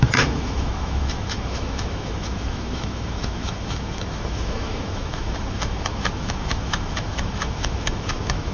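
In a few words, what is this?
scissors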